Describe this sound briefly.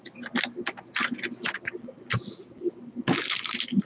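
2016 Donruss Optic baseball cards being handled, flipped through and set down on a tabletop.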